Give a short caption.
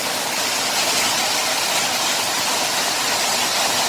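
Heavy rain falling steadily, a dense even hiss with no letup.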